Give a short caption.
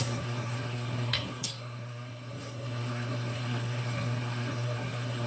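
Cooking utensils clattering, knocking and scraping against metal pots and a wok while noodles are cooked, scattered over a steady low hum.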